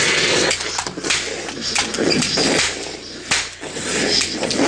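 Irregular sharp cracks, about ten in five seconds, with hissing noise between them: shots in a staged pistol fight.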